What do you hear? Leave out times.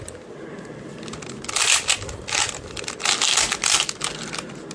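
YJ Sulong 3x3 speedcube being turned fast by hand: bursts of rapid plastic clicking and clacking from its layers turning, broken by short pauses between sequences of moves.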